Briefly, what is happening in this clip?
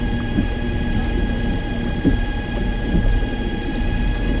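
A fishing kayak under way, its drive giving a steady, unchanging whine over a low rumble of wind on the microphone and water along the hull.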